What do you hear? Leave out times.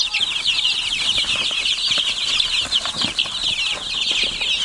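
A brooder full of young chicks peeping continuously, a dense high chorus of many overlapping chirps, with a few knocks from the plastic trough feeder being handled.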